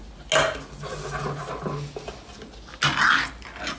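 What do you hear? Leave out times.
Ring-pull metal can being opened by hand.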